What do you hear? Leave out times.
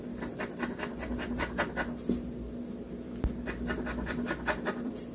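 Scratch-off lottery ticket being scratched, faint, in repeated runs of quick rubbing strokes with short pauses between them.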